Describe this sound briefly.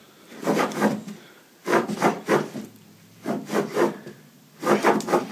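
An Alaskan Malamute making short rasping grumbles and huffs in about half a dozen uneven bursts, the last one short and sharp, as it tries to get a cat to play.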